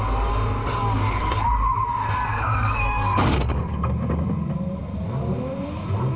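BMW E46 drift car's engine running hard with tyres skidding. About three seconds in there is a sharp crack as the car takes a knock and a piece of bodywork breaks off, and after that the engine noise drops away.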